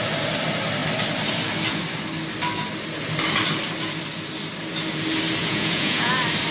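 Noodles sizzling on a hot teppanyaki griddle over a steady low hum of restaurant noise, with a few light clicks about halfway through.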